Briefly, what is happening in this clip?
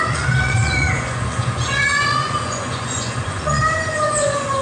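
Two cats yowling at each other in a standoff before a fight, played through a TV's speakers. Long wavering wails rise and fall, often overlapping.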